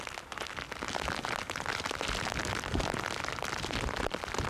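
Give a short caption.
Hurricane rain falling.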